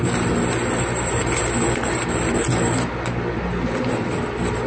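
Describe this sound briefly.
Plastic spoon scraping and scooping kinetic sand clay in a plastic tub: a scratchy rustle with small clicks, in two stretches.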